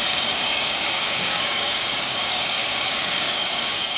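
Makita LS1018L 260 mm compound miter saw running at full speed, its blade cutting through a large PVC pipe with a steady, dense noise. The noise drops suddenly near the end.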